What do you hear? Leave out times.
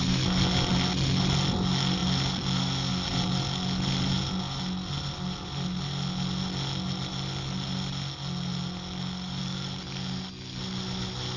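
Quadcopter's motors and propellers humming steadily with a high whine, heard from the drone's onboard camera. The sound fades out gradually.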